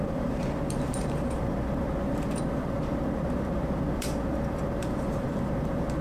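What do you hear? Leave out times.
Small clicks and ticks of a thin metal tool prying at the plastic dummy coupler and underframe of an N-gauge model train car.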